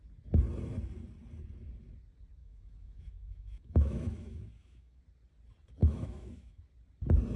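Embroidery needle and three-strand embroidery thread working satin stitch through fabric held taut in an embroidery hoop. There are four stitches, each a sharp pop from the drum-tight fabric followed by a fading rasp as the thread is drawn through.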